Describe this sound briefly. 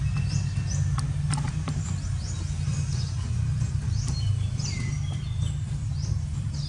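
Birds chirping with many short, high, falling calls, over a steady low rumble.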